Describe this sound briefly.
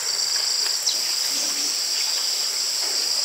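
Insects chirring steadily in a high, shrill chorus.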